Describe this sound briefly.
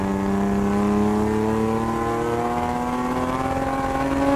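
Supercharged BMW M50B25 straight-six of an E36 325i Compact under hard acceleration, heard from inside the car.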